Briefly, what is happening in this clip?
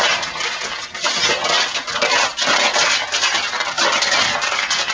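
French bulldog playing with a plush lizard toy, chewing and mouthing it.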